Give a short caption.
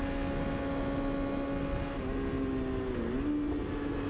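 BMW S1000RR's inline-four engine running at steady cruising revs at highway speed, over rushing wind.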